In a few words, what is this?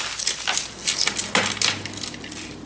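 jewelry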